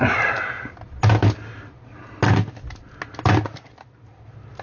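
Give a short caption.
Clear hard-plastic cases of Travan tape cartridges clacking as they are picked up and knocked together.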